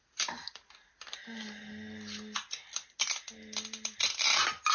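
Sharp clicks and taps of small hard objects being handled, with a low steady hum held twice in the middle and a brief rasping scrape near the end, the loudest part.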